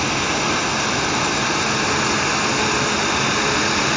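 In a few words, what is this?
machinery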